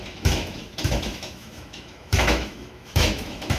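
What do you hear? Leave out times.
Boxing gloves smacking a double-end bag in quick, irregular flurries of punches.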